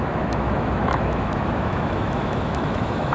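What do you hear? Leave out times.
Road traffic going by close at hand: a steady rush of tyres and engines.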